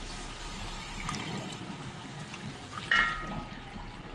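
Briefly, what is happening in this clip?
Broth poured from a measuring cup into a hot enameled cast-iron Dutch oven over pork tenderloin, with a faint hiss from the hot pot.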